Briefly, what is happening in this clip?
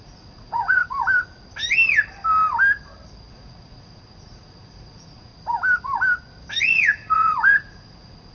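Black-throated laughingthrush singing.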